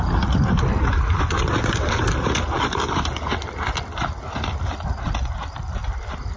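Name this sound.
horse hooves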